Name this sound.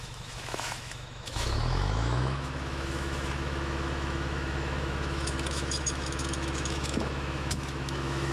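skidder engine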